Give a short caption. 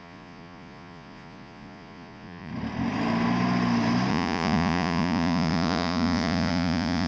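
Isuzu pickup's engine revving hard as it churns through slippery mud to keep from getting stuck. The revs dip briefly.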